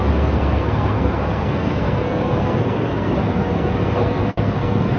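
Steady city street traffic noise, a low even hum of passing and idling vehicles, with a faint steady tone in it; the sound drops out for an instant about four and a half seconds in.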